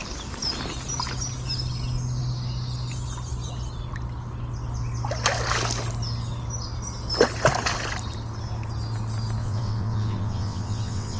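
Water splashing twice, about five and a half and seven and a half seconds in, over birdsong and a steady low hum.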